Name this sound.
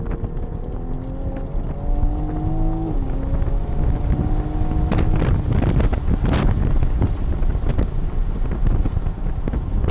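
car engine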